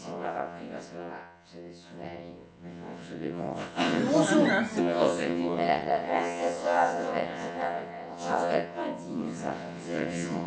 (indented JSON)
{
  "title": "L'Hocaille, Ottignies-Louvain-la-Neuve, Belgique - KAP Le Levant",
  "date": "2016-03-24 15:20:00",
  "description": "This is the continuation of the first recording, the workshop is beginning. As there's a lot of people, a few place (kots are small) and very friendly ambience, it's very noisy ! People begin to learn how to make bread.",
  "latitude": "50.67",
  "longitude": "4.61",
  "altitude": "125",
  "timezone": "Europe/Brussels"
}